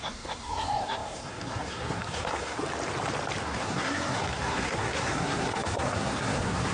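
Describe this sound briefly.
A steady rushing outdoor noise with scattered small clicks, growing gradually louder.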